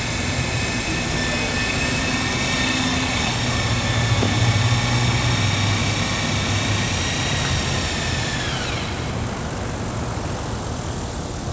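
Small autonomous research helicopter's engine and rotor running with a steady high whine. About eight and a half seconds in, the whine drops in pitch and fades as it spools down.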